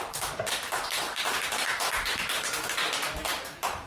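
Applause from a small audience: a scattering of individual hand claps, irregular and close together, that stop just before the end.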